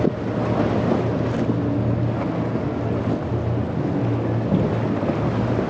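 Twin Mercury outboard motors running at speed as the Scarab center-console boat pounds through choppy waves, with water spray and wind on the microphone.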